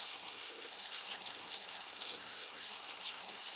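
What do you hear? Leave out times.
Steady chorus of crickets trilling without a break in two high pitches, with short high chirps here and there.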